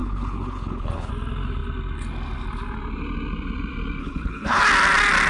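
A deep, rough, rumbling growl, then a loud scream-like cry breaks in about four and a half seconds in, as of a person turning into a monster.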